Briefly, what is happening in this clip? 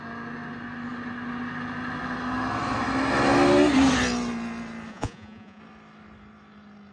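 Yamaha FZ-1 motorcycle inline-four engine in a 1969 Triumph Spitfire, running hard under way with a loud steady note.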